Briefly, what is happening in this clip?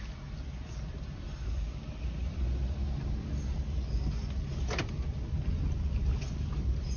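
Car cabin noise while driving: a steady low rumble of engine and road, growing a little louder.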